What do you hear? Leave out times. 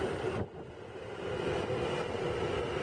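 R160B subway train pulling into a station: wheels rumbling on the rails, with high steady whines that jump up and down in pitch several times as the cars roll past and slow.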